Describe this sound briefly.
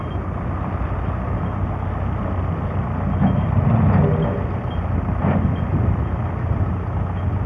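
Engine of a lorry shunter, a small truck-engined rail shunting vehicle, running steadily with a constant hum.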